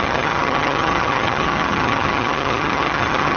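Tractor engine running steadily with a fast, even beat.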